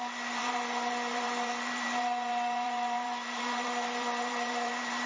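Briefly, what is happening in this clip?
CNC router spindle running steadily as its small bit carves relief into a marble gravestone: a constant hum and whine under a gritty cutting noise.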